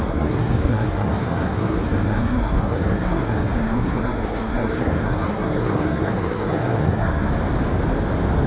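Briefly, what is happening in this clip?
A large waterfall in full flow, white water pouring over rock ledges, makes a loud, steady rushing noise.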